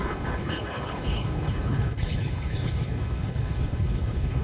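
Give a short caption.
Wind rumbling on the microphone over distant street traffic.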